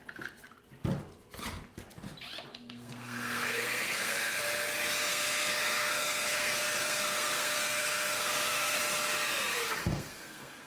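Round random-orbital sander switched on: after a few handling clicks and knocks, the motor spins up to a steady, loud whir with a rising whine, runs for about six seconds, then winds down.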